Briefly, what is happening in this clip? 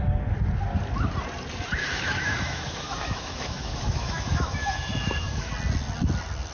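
Rear wheel of a cruiser BMX spun by hand, ticking quietly as it coasts, with the freshly adjusted brake pads close to the rim and at most lightly rubbing; a low background hum runs under it.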